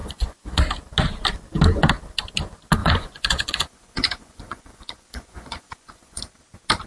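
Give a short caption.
Mechanical keyboard switches being pulled out of their sockets and replacement switches pressed in: irregular plastic clicks and snaps.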